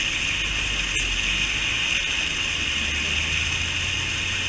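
Steady background noise: an even high-pitched hiss over a low hum, with no distinct event.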